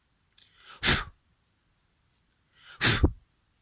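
Two loud, short bursts of a person's breath close to the microphone, about a second in and again about three seconds in, each with a brief intake or lead-in before the blast.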